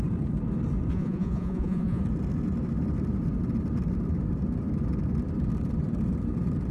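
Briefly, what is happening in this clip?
Steady low rumble of an airliner's jet engines and airframe heard from inside the passenger cabin while the plane rolls along the ground toward takeoff, with a faint steady whine above it.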